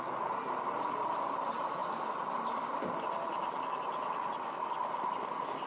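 Fuji Dream Airlines Embraer E-Jet on final approach with gear down, its turbofan engines giving a steady jet drone.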